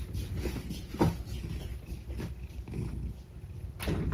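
A domestic cat purring faintly and steadily, with a single soft knock about a second in and a brief rustle near the end.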